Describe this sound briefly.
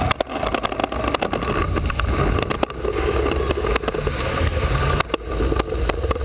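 Stunt scooter wheels rolling across a concrete floor and onto a ramp, a steady rumble with many sharp clicks and rattles, heard close up from a camera mounted on the scooter.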